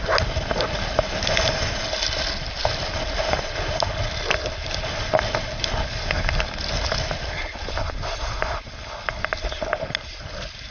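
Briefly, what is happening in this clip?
Steady hiss of strong wind and rushing water on a sailing kayak, picked up by a GoPro, with scattered sharp clicks and taps as spray and chop strike the hull and camera.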